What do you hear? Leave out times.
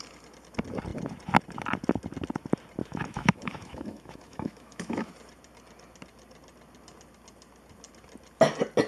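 Wolborg 4 Beyblade spinning on a plastic stadium floor, its tip making a faint rapid ticking as it keeps going on its engine gear.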